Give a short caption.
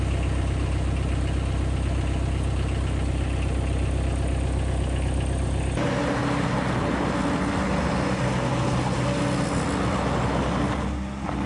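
Mudd-Ox XL amphibious eight-wheel ATV's engine running as the machine drives.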